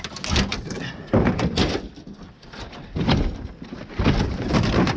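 Pieces of scrap debris being thrown and dropped: a run of four or five heavy thuds and bangs.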